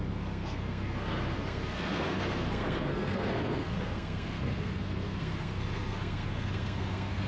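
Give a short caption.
Ferry engine running with a steady low hum, under the rushing churn of propeller wash and wind buffeting the microphone, which swell louder at times.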